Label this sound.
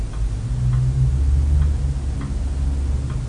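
clock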